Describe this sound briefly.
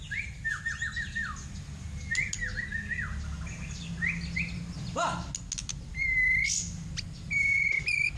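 Black-tailed white-rumped shama (murai batu) singing.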